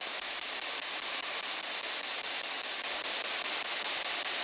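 Spirit box, a radio that sweeps rapidly through stations, giving out a steady, loud hiss of radio static through its speaker.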